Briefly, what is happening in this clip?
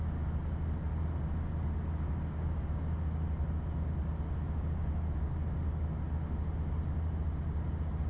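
Steady, even drone of a vehicle driving along, engine and tyre noise with a deep hum, keeping the same pace throughout with no changes.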